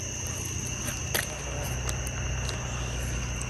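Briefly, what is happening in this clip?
Night insects singing in a steady high chorus, two even shrill tones running on without a break, over a steady low hum, with a few faint clicks.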